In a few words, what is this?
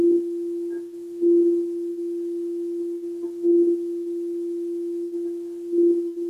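singing bowl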